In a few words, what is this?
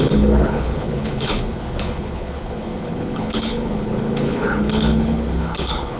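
computer mouse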